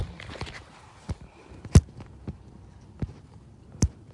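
Scattered sharp knocks and clicks, about six in four seconds, the loudest about two seconds in and again near the end: hands and a tool knocking against metal parts in a tight spot under the truck, with a hand-held camera being jostled.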